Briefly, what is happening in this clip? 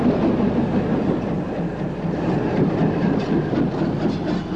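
Steam locomotive running with a train.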